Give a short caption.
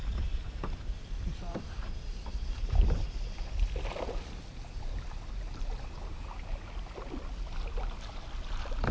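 Low rumble of wind on the microphone and water lapping against a bass boat's hull, with scattered light clicks and knocks from the fishing tackle.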